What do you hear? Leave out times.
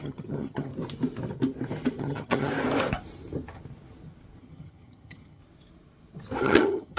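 Screwdriver driving the screws that hold a replacement fan in a steel ATX power supply case, with scratchy scraping and small clicks from handling the metal case.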